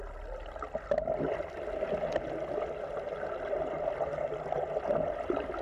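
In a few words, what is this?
water current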